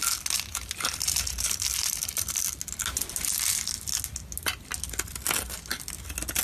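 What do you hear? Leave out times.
Dry bar soap cut with a snap-off utility-knife blade: crisp crunching and crackling as small pre-scored cubes and crumbs break away.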